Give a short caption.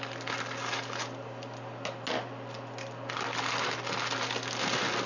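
Plastic bag of fresh green beans crinkling as it is handled, opened and tipped out onto a wooden cutting board.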